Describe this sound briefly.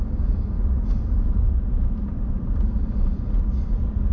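Steady low engine and road rumble heard from inside a vehicle's cab while driving along a town street.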